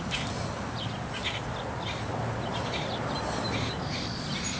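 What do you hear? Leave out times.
Birds calling, with short chirps and clicks over a steady background hiss and a faint low hum.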